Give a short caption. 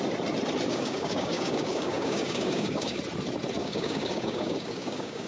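Piston engine of a single-engine light aircraft running as it flies low along the runway.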